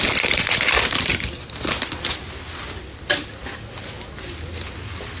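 Foil wrapper of an Optic football trading-card pack being torn open and crinkled by gloved hands, a dense crackling for about two seconds that then thins out.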